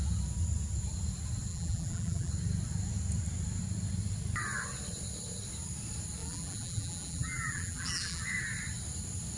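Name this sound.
bird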